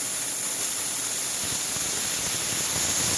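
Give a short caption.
Plasma torch on a CNC table cutting steel plate.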